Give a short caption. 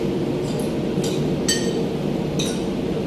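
Spoons and forks clinking and scraping against plates as two people eat, with a few sharper clinks.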